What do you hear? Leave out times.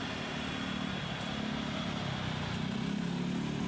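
Boeing 787 Dreamliner on final approach, its jet engines giving a steady roar with a high whine.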